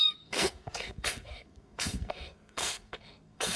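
A short high squeal from a person's voice, falling in pitch, then five short breathy hissing bursts made by mouth, about one every three-quarters of a second.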